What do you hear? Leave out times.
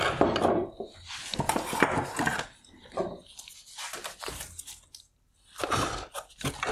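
Hard plastic parts of a 2020 Maserati Levante LED headlight being pried and handled: many sharp clicks and knocks with short rattling, clattering stretches as an upper wire harness connector is popped off and the inner parts are worked loose.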